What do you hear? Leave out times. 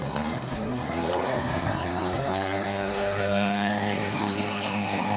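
Radio-controlled aerobatic plane's DA-85 single-cylinder two-stroke gasoline engine running in flight.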